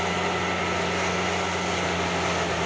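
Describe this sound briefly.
Turbocharged Kubota V2403 four-cylinder diesel of a Kubota DC70 combine harvester, converted to pull a rotary tiller, running steadily under load while tilling a flooded rice field.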